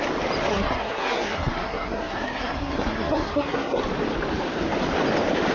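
Waves washing and splashing against jetty rocks, with wind buffeting the microphone.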